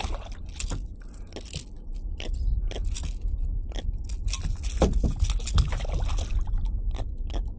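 Irregular clicks, scrapes and rattles as a hooked jack and its lure are handled and unhooked by hand, over a steady low rumble.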